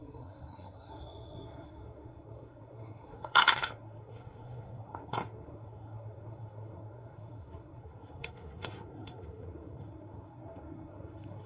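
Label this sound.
ambience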